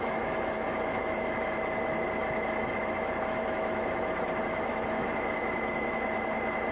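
Western Star dump truck's diesel engine idling steadily, with a constant whine held over the engine noise.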